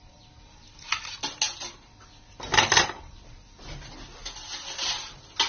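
Clatter of a printed circuit board and tools being handled and set down on a hard workbench: a few sharp clacks about a second in, a louder clatter around two and a half seconds in, then lighter rattling and a last click near the end.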